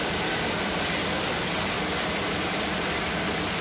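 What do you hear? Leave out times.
Corn grinding mill machinery running steadily: a loud, continuous mechanical din with a constant hum underneath.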